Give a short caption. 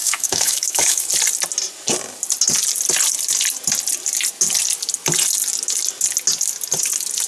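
Raw chicken breast pieces being handled and mixed by hand in a metal bowl of rice flour, giving a dense, irregular run of short wet clicks and slaps over a steady high hiss.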